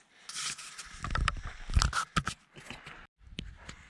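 Close handling noise: rustling, then a quick series of clicks, knocks and low thumps as the camera is set down and positioned on a workbench.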